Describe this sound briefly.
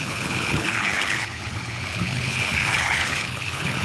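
Tri-ang Britannia OO-gauge model steam locomotive running along the track with its Pullman coaches: a steady electric-motor whirr with the rumble of wheels on the rails.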